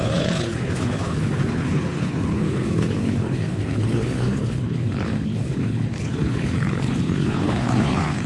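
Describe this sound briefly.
Motocross dirt bikes racing on the track, engines running hard with revs rising and falling.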